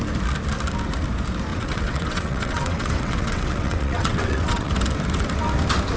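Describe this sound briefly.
Shopping trolley rolling over a supermarket floor: a steady low rumble with light rattles and clicks.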